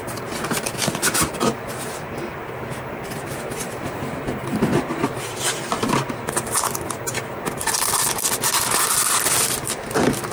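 Hand-unboxing noises: a cardboard gift box handled, with a few sharp taps and scrapes early on. Then a clear plastic bag crinkles in two long stretches, the loudest near the end.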